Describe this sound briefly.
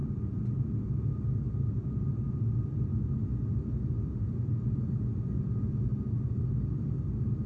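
Steady low drone of an ATR 42 turboprop's engines and propellers, heard inside the cabin in flight, with a thin steady whine above it.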